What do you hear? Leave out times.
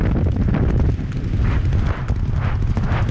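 Heavy wind buffeting a jockey's helmet-mounted camera microphone as a racehorse gallops flat out on turf.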